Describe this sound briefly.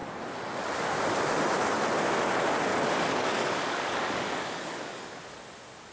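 Sea waves breaking on a beach.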